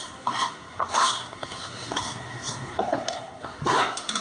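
Wooden spatula scraping fried greens out of a pan into a steel mixer-grinder jar: a run of knocks and scrapes against the metal, with a louder clank about four seconds in.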